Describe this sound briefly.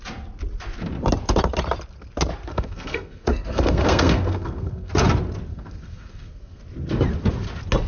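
Large rough stones being unloaded by hand from a pickup truck bed: irregular heavy thuds and stony clacks as rocks land on a stone pile and knock against each other and the truck's metal bed.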